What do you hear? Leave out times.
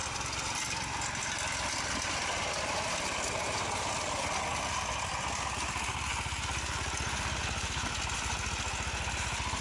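A rebuilt rice harvester's engine running steadily, with a mechanical clatter.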